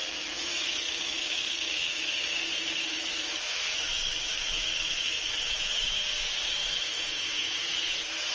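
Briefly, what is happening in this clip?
Corded angle grinder with an extra-thin cut-off wheel cutting through square steel bar: a steady high whine with a grinding hiss.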